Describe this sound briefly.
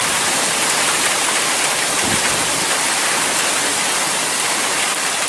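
Heavy rain falling steadily during a thunderstorm, growing stronger.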